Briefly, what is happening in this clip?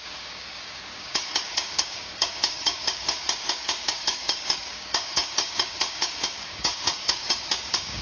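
Hand valve lapping on an engine cylinder head.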